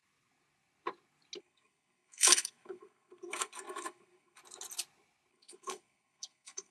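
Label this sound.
metal parts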